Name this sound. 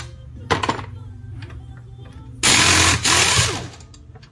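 air wrench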